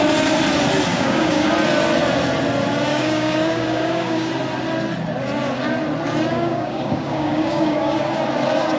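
Several dirt-track race cars' engines running hard as the pack laps the oval, the overlapping engine notes rising and falling as the cars come off the throttle and accelerate again.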